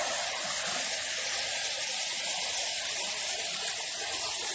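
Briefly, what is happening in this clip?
Steady rush of water, an even hiss with no separate splashes or drops standing out.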